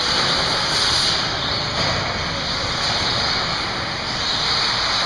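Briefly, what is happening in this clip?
Several 1/10-scale 4x4 radio-controlled off-road cars racing on a dirt track: a steady, fluctuating whine and hiss of their motors and tyres.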